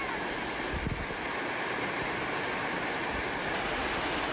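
Steady rush of water pouring over a stepped stone spillway, growing slightly louder toward the end.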